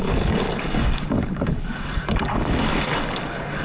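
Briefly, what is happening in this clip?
A scatter of sharp clicks and light knocks from a plastic fishing kayak and its fishing gear, over a low hiss.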